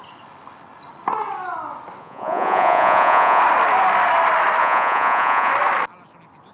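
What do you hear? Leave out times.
Tennis rally.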